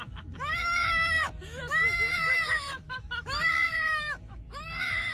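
Amazon parrot calling loudly, about four long rising-and-falling calls in a row with short pauses between them.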